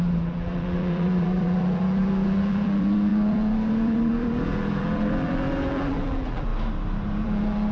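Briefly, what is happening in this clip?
BMW E92 335i race car's N54 twin-turbo straight-six at racing speed, its pitch climbing under acceleration and dropping sharply at each gear change.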